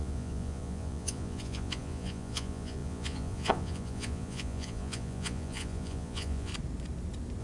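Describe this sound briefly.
Light, irregular metallic ticks of a screwdriver turning a small machine screw to close a DB9 connector's metal shell.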